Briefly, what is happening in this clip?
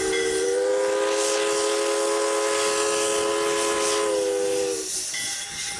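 Steam locomotive #85 blowing its whistle, a chord of several tones, in two long blasts, a short one and a final long one: the standard signal for a grade crossing.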